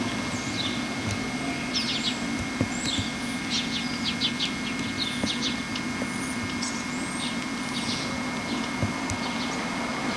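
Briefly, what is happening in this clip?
Small birds chirping, many short high chirps scattered throughout, over a steady low hum and a faint constant high whine.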